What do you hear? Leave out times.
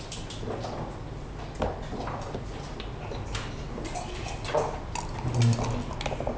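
Backgammon checkers and dice on a hard board: a string of sharp clicks and clacks as checkers are set down and dice are rolled.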